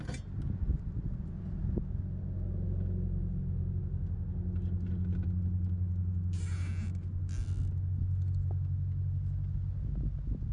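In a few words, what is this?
zip tie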